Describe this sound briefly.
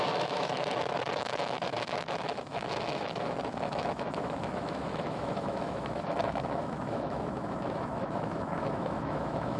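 The nine Merlin engines of a Falcon 9 first stage firing during liftoff and early climb: a loud, steady rushing noise whose high end slowly fades as the rocket climbs away.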